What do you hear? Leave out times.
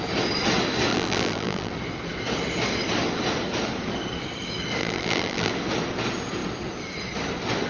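New York City Subway C train running fast over the switches in a subway tunnel: steady wheel rumble with a run of clattering clicks as the wheels cross the switch joints, and short high-pitched wheel squeals that come and go.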